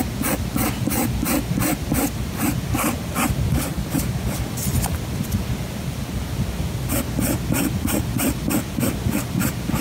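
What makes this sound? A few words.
pencil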